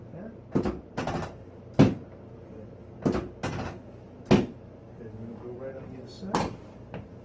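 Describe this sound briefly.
Sections of a chiropractic drop table dropping under the chiropractor's thrusts.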